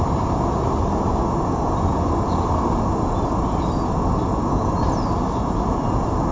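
Steady low outdoor rumble, with a few faint, short, high bird chirps about halfway through.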